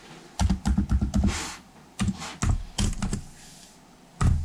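Keystrokes on a computer keyboard as a password is typed in, clicking in short irregular runs with brief pauses between them.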